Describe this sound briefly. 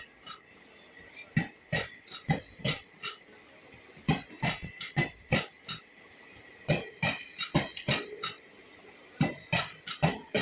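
Train wheels clacking over rail joints.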